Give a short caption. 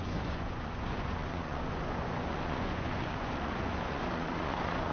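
Helicopter in flight carrying a loaded water bucket slung beneath it, its engine and rotors running steadily with a constant low hum.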